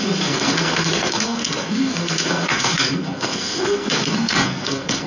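Travel cot frame being folded by hand: irregular sharp clicks and rattles from its rail locks and hinges, the loudest about two and a half and four and a half seconds in.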